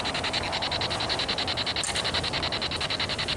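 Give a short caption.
A steady, fast-pulsing high trill of a calling animal chorus.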